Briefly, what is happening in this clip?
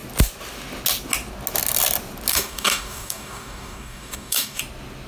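Konica S III rangefinder being worked by hand.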